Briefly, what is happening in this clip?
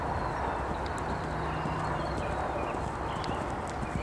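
Hoofbeats of a pony cantering under a rider on sand arena footing.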